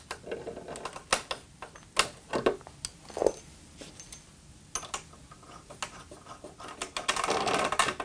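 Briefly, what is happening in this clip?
Pliers clicking and scraping on the metal coupling nuts of washer fill hoses as they are tightened onto brass supply valves: a scatter of sharp, irregular clicks.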